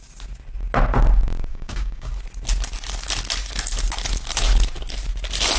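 The plastic cellophane wrapper of a retail trading-card cello pack is torn open by hand and crinkles. A sharp crackle about half a second in is the loudest moment, and crackling and tearing of the plastic carry on after it.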